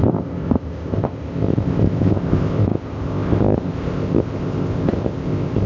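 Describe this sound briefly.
Wind buffeting the microphone in irregular gusts, over a steady low hum.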